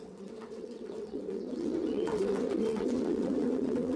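Racing pigeons cooing, a low, wavering murmur that grows louder from about a second in.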